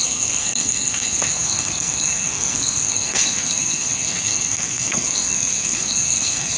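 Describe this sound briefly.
Forest insects buzzing steadily at a high pitch, with runs of rapid high chirps coming and going.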